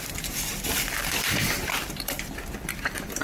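Light rustling and scattered small clicks from handling a burger over its paper wrapper and a steel tray.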